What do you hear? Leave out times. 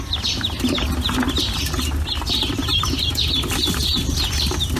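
A brood of newly hatched ducklings peeping continuously, many rapid high-pitched peeps overlapping.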